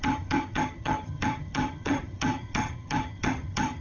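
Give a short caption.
Small sledgehammer striking the hub of a Jeep 4.0 inline-six's harmonic balancer, tapping it onto the crankshaft snout. A few separate knocks come first.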